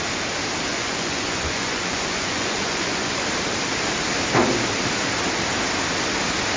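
Steady rush of water as a canal lock chamber fills, with one brief sharp sound about four and a half seconds in.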